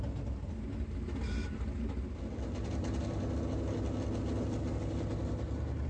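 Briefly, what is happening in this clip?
A dirt-track race car's V8 engine running loud and close.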